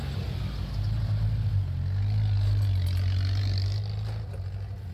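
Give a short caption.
Jeep Wrangler's engine running under load as the vehicle crawls over a muddy off-road track.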